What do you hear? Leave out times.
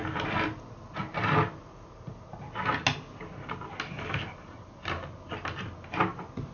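Plastic K'nex rods and connectors tapping and scraping against a wooden tabletop as the model's legs are moved by hand: faint, irregular clicks and knocks.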